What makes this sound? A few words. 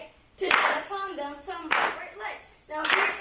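clapping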